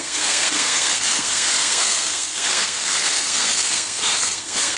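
Dry walnut leaves rustling in irregular surges as they are grabbed by hand and spread as mulch around the base of a young thuja.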